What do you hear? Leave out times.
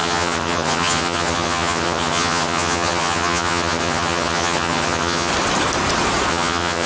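Heavy rain falling steadily, a dense hiss with scattered sharp drop ticks.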